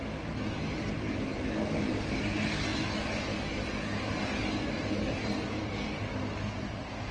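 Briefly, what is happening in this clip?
Bombardier Dash 8-300's twin Pratt & Whitney Canada PW123 turboprop engines running as the aircraft passes on the ground.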